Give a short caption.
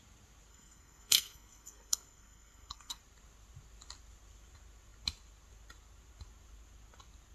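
About a dozen faint, scattered metallic clicks as the brass core of an American Lock 1100 padlock is handled and worked with a small metal tool to free its retaining clip.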